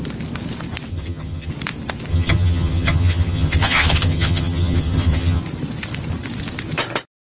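Crackly food-handling sound with many small clicks, and two heavy knocks a little past the middle as eggs are cracked into a frying pan of noodles. The sound cuts off suddenly about half a second before the end.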